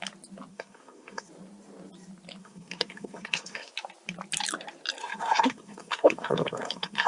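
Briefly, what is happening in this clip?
Close-miked chewing and wet mouth sounds of eating dessert: many short clicks and smacks.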